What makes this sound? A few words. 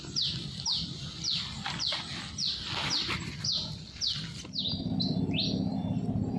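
bird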